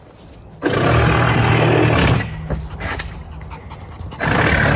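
Puppy panting hard close to the microphone, in two spells: one of about a second and a half, then another of about a second near the end.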